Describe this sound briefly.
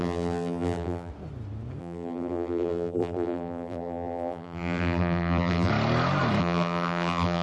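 Mercedes-AMG C63 V8s revving hard with the rear tyres spinning.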